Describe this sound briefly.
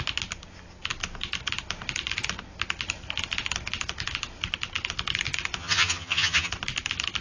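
Fast continuous typing on a FancyAlice66c mechanical keyboard with factory-lubed WS Heavy Tactile switches, a POM plate with plate foam, and GMK Villanelle keycaps. Keystrokes run in a dense stream broken by a few short pauses.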